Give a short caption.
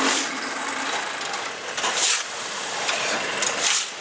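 QTJ4-26A concrete block-making machine working through a cycle.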